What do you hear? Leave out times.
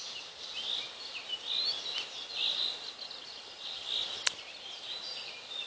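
Wild birds singing and chirping, many short high calls and trills overlapping throughout, over a faint steady high tone, with a few sharp clicks.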